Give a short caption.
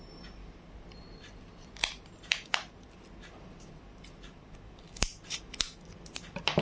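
Scissors snipping through a plastic blister pack.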